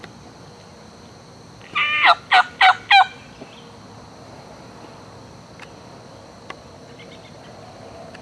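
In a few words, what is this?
turkey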